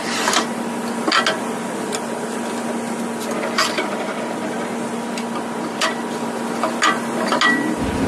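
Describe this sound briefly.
Workshop handling sounds: scattered knocks and clicks of wooden boards being moved and a table saw's rip fence being set, with the saw not running, over a faint steady hum.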